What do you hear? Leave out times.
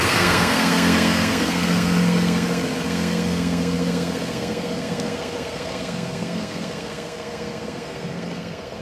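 GWR Turbo diesel multiple unit powering past.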